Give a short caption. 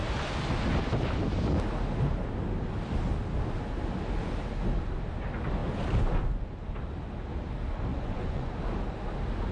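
Wind buffeting the microphone and sea water rushing and spraying past the hull of an IMOCA 60 racing yacht sailing fast through rough seas.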